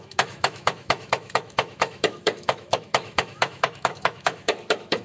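Hammer striking metal in a fast, even rhythm, roughly five sharp ringing blows a second.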